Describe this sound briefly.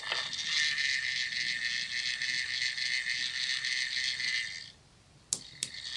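Tortoise slow-motion stall motor whirring as it drives a plastic rack and pinion that swings model level crossing gates.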